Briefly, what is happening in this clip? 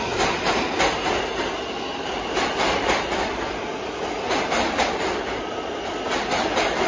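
R160 subway train running on the track with a steady rumble.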